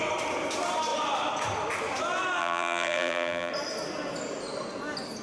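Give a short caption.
Basketball game in a sports hall: the ball bouncing on the court floor in repeated thuds as it is dribbled, with players' voices calling out, all echoing in the large gym.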